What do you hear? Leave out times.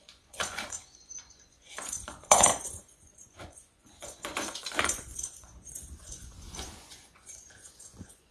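Plastic ball-track cat toy rattling as a kitten paws at it: the ball rolls and clatters around the track in irregular clicks and knocks.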